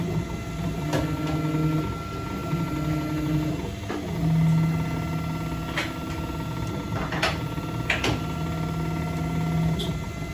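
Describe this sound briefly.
Ultimaker 3 3D printer printing.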